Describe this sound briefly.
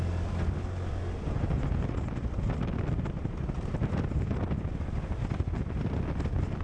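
Polaris 570 off-road vehicle's engine running as it rides along a trail, with wind rumbling on the camera microphone.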